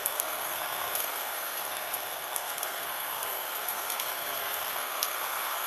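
Gentle steady rain: an even hiss with individual drops ticking sharply here and there, no thunder.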